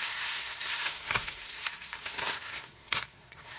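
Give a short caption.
Plastic bubble-wrap packaging crinkling and rustling as it is pulled from a cardboard box and unwrapped.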